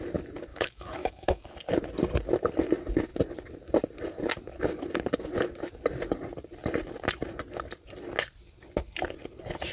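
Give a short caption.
Close-miked chewing of Turkestan clay and wet clay paste: irregular sharp crunches and clicks as the dry clay is bitten, over steady wet mouth noise.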